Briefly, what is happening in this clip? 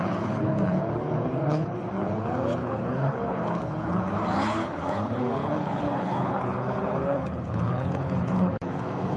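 Drift cars' engines revving hard, their pitch repeatedly swooping up and down as the cars slide around the circuit.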